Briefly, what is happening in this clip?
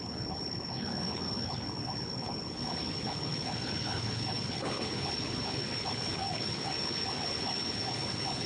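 Outdoor insect drone, a steady high-pitched tone.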